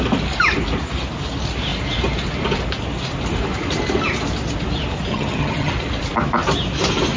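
Domestic ducks giving a few soft, short calls, then two sharper calls in quick succession about six seconds in.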